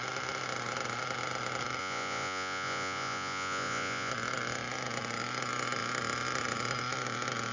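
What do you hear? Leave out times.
Small nitro engine of a Kyosho Inferno NEO ST 3.0 RC car idling steadily.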